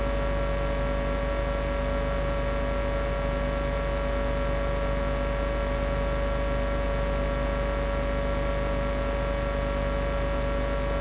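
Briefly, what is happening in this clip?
A steady electrical hum and buzz, one tone standing out above several fainter steady tones, with no change in pitch or level.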